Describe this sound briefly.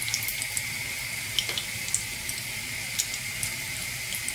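Kefir-batter fritters frying in shallow hot oil in a pan: a steady sizzle with scattered sharp pops.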